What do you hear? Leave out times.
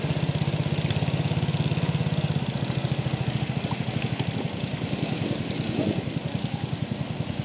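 Boat engine running steadily under way, a fast even pulsing throughout.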